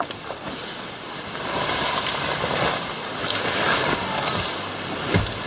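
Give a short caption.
Camera being handled close to the microphone.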